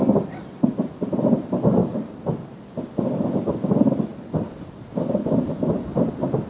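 Distant fireworks going off in a rapid, irregular series of dull, rumbling booms, with short lulls about three seconds in and again near five seconds.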